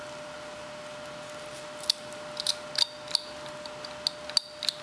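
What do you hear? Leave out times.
Whittling knife cutting chips from a wooden carving.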